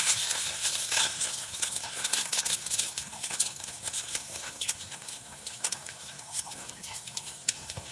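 Dosa batter frying in oil on a hot pan: a steady sizzle with many small crackles, while a ladle spreads the batter into a round.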